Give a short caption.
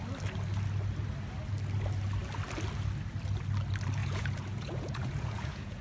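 Small lake waves lapping at the shore, with scattered light splashes, over a steady low hum that swells and fades a little.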